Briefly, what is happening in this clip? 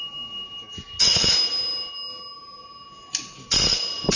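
Electric AC gong bell ringing as its push button is pressed.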